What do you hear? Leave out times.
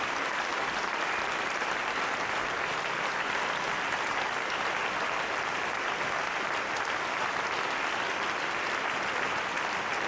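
Audience in a concert hall applauding steadily, without a break.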